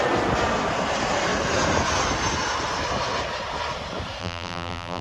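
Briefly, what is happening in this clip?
Jet engines of an Airbus airliner passing close.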